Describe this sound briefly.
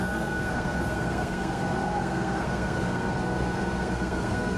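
Sound Transit Link light rail car running between stations, heard from inside the car: a steady rumble with a steady high-pitched tone held throughout.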